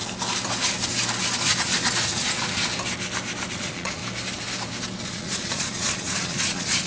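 Small boar's hair brush scrubbing a leather shift boot in quick, continuous strokes, a steady scratchy brushing, as it works leather cleaner into the leather to suds it up and loosen dirt. A faint steady low hum runs underneath.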